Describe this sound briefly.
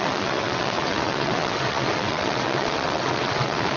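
River water flowing over its bed: a steady rushing noise that does not change.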